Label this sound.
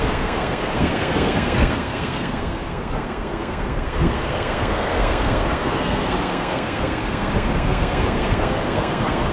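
ocean waves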